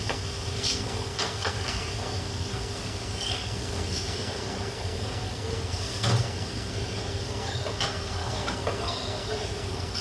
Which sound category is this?
Soundscapes > Indoors